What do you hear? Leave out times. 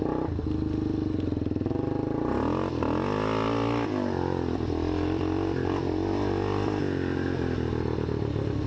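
ATV engine idling steadily.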